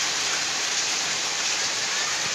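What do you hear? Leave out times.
Heavy monsoon rain pouring down as a dense, steady hiss, with scattered small drop ticks.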